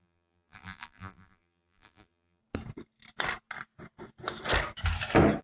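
Handling noise from a 1950s Bell & Howell Filmo camera: sharp clicks and scraping of its metal parts as a stiff side fitting is worked. The clicks are scattered at first, then come thicker and louder over the last three seconds.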